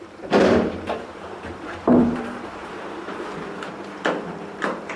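Door and control knocks of a DEVE hydraulic elevator: a loud thud about half a second in, a sharp clack with a brief ringing tone about two seconds in, then two lighter clicks.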